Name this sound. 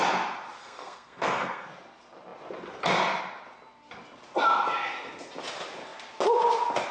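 breathing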